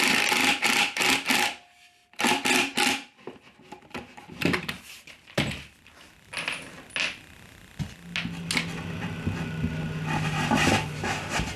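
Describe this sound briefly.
Pine boards knocked, slid and scraped against each other on a wooden workbench.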